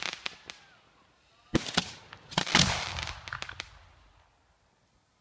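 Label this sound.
fireworks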